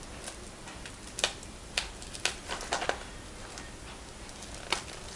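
Fingers and fingernails picking and scratching at the plastic shrink-wrap on a Blu-ray case, making scattered small clicks and taps at irregular moments.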